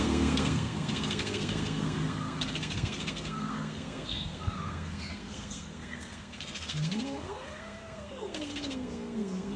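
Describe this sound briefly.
Domestic cat giving a threat display.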